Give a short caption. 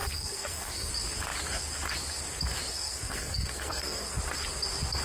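Footsteps at a steady walking pace on a gravel-and-dirt track.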